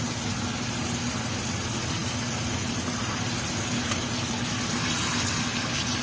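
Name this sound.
hum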